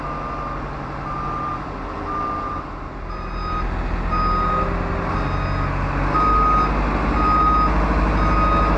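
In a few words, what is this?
reversing alarm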